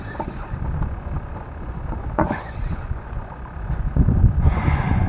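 Wind rumbling on the microphone and water sloshing around a small boat at sea, with a single sharp click about two seconds in and a louder rush of noise near the end.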